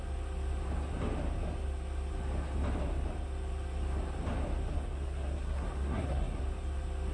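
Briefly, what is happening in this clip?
Mazak Integrex mill-turn machine broach-shaping the square hardy hole of an anvil.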